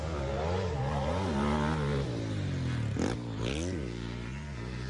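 Off-road racing engines on a motocross track, revving up and dropping again and again as the machines accelerate and shift. A loud close pass comes about three seconds in, the pitch dipping and then climbing sharply.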